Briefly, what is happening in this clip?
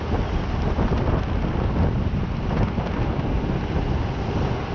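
Loud wind buffeting the microphone: a steady, heavy rumble with hiss and no distinct tones.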